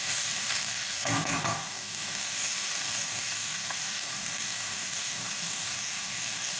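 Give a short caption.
Beef cubes and chopped onions sizzling as they sauté in oil in a stainless steel pan, while a wooden spoon stirs them, scraping and knocking against the pan.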